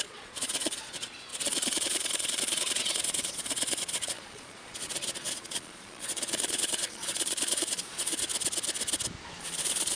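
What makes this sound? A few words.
knife on wood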